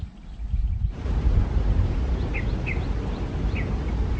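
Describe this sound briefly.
Outdoor ambience with a steady high insect drone and a low rumble.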